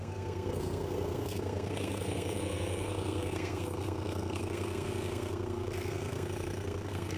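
Small electric mixing wand, a handheld frother, whirring in a cup of liquid: a steady, rapidly pulsing motor buzz that grows louder about half a second in.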